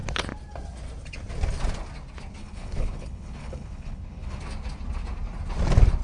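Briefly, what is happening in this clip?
Budgerigars in an aviary flapping their wings in several short flurries as they fly between perches.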